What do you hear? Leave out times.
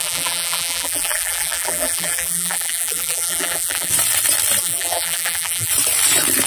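Spiny gourd pieces frying in an iron wok, sizzling steadily, with frequent sharp clicks and scrapes of a metal spatula stirring them.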